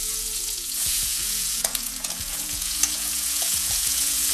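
Sliced onions sizzling steadily in hot groundnut oil in a stainless steel kadai, with a couple of sharp clicks.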